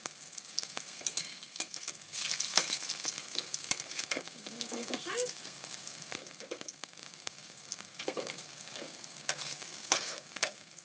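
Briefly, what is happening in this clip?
Cooking oil sizzling and crackling in a wok as freshly added vegetable lumpia deep-fry, with sharp clicks of metal tongs against the wok as the rolls are placed and turned.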